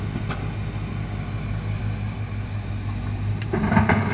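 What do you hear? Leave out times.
Volvo EC210 crawler excavator's diesel engine running steadily under hydraulic work while loading rock into a dump truck, with stones clattering and knocking at intervals.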